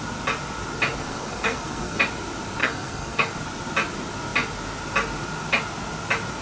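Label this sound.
clock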